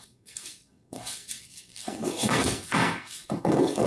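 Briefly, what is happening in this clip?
Rustling and shuffling of a person moving about: a string of short, irregular rustles.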